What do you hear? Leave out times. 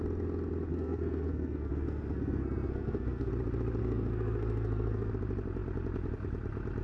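Motorcycle engine running steadily at road speed, heard from the rider's seat with wind and road noise.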